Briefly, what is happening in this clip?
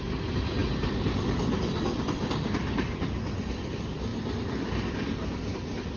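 Freight train tank cars rolling past close by: a steady rumble of steel wheels on rail with runs of clickety-clack over the rail joints.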